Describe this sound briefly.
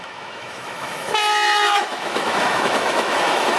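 Electric commuter trains passing close by, the wheels rumbling and clicking over the rail joints.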